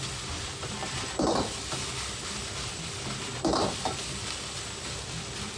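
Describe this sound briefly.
Fried rice sizzling in a metal wok as a ladle stirs it.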